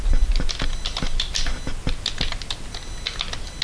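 Typing on a computer keyboard: a quick, uneven run of keystroke clicks over a low steady hum.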